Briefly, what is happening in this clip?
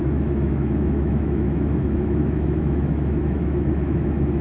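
Steady drone of a Boeing 757-200's jet engines and rushing airflow heard from inside the passenger cabin in flight, low and even throughout, with a faint steady hum.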